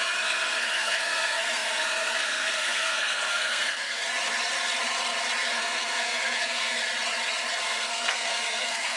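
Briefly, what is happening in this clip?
Hunslet Austerity 0-6-0ST saddle-tank steam locomotive rolling slowly past, its wheels and motion rattling, with a steady metallic squeal of several high tones that shift slowly in pitch.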